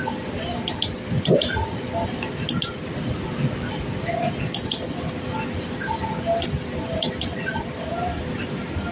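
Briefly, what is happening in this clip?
Computer mouse clicking.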